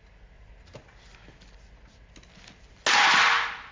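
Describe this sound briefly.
A clipboard swatted hard at a fly.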